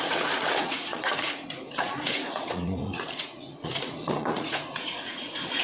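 Cardboard medicine box and its paper insert being handled and opened: crinkling and rustling with sharp clicks and taps, the box set down on a glass counter.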